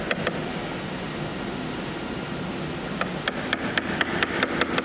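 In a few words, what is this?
chisel and mallet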